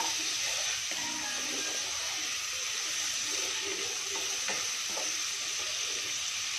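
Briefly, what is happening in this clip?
Chopped onions, green chillies and curry leaves sizzling steadily in hot oil in a kadai while a wooden spatula stirs them, with a few light scrapes and knocks of the spatula against the pan. The onions are being fried until they brown.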